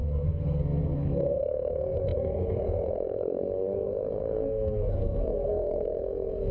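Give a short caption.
2017 Ford Shelby Mustang GT350's 5.2-litre flat-plane-crank V8 pulling hard on track, heard inside the cabin. Its pitch climbs under throttle and dips and swoops several times as the car shifts and slows for corners.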